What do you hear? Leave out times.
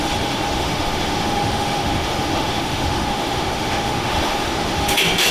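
Sharp clinks and knocks of kitchen utensils and dishes.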